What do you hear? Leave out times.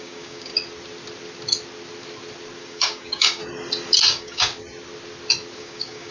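Irregular clicks and taps of a laptop motherboard being seated back into its plastic bottom case.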